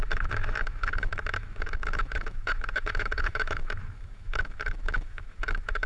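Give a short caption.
Mountain bike clattering and rattling continuously over a rough, rocky trail, heard from a helmet-mounted camera, with wind buffeting the microphone as a steady low rumble.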